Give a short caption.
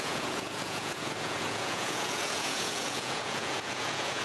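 Steady background rush of passing road traffic.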